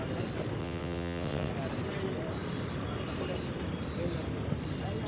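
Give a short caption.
Steady road traffic noise with indistinct voices in the background.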